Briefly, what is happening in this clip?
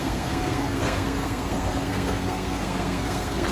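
Steady mechanical drone of electric fans in a hawker centre, a constant hum, with a few short knocks or clinks.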